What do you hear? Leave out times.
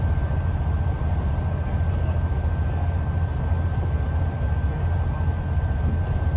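Interior ride noise of an Alexander Dennis Enviro400 MMC double-decker bus on the move.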